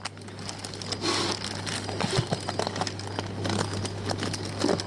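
Plastic fish-shipping bags crinkling and rustling as they are handled and pulled out of a box, in many irregular little crackles over a steady low hum.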